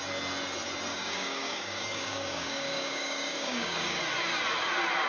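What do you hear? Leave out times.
Hoover Turbopower Autoflex U2198 upright vacuum cleaner (1984) switched on: its motor starts suddenly, runs loud and steady.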